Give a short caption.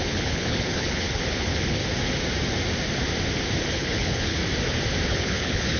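Waterfall.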